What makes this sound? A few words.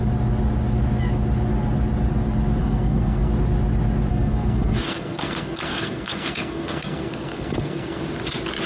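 hum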